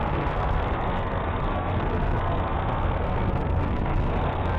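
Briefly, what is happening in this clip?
Loud, steady wind noise rumbling on the microphone of a camera carried on a moving bicycle.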